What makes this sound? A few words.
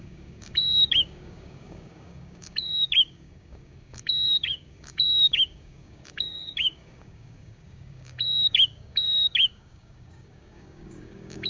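tailorbird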